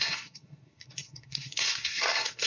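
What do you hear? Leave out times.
Upper Deck SP Authentic hockey card pack wrapper crinkling and being torn open as the cards are pulled out.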